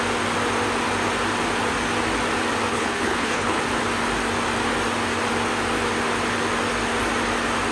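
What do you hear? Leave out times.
Electric fan running: a steady whoosh of air with a constant motor hum.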